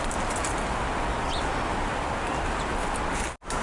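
Outdoor ambience: a steady hiss with a low wind rumble on the microphone and two faint short bird chirps. It cuts out for a moment near the end.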